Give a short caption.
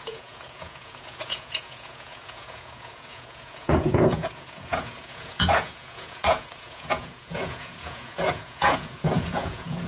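Spaghetti in tomato sauce sizzling in a frying pan while it is stirred and tossed with a utensil, with frequent clicks and scrapes against the pan.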